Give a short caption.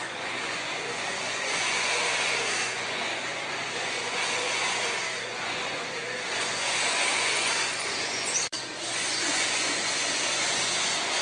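Wood lathe running with a copying attachment's cutter working a spinning pine baluster blank: a dense, steady cutting hiss over the motor, swelling and easing as the cutter moves along the wood.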